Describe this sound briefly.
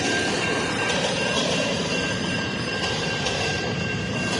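Freight train cars rolling slowly past a grade crossing: a steady rumble with two steady high tones running through it.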